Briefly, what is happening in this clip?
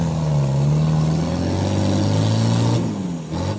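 Off-road 4x4's engine revving hard under load as the vehicle churns through deep mud, the revs rising and falling.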